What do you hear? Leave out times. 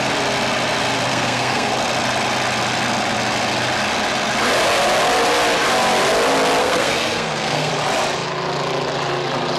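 Nitro drag-racing car's engine running at a steady idle.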